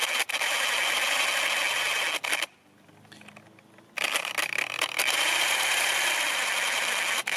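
A 3D-printed RC car's electric drivetrain whirring steadily with a gritty hiss as it labours up a slope, with a few light clicks. It stops for about a second and a half near the middle, then starts again.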